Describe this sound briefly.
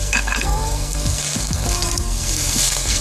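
Steady sizzling hiss with many scattered crackles and pops.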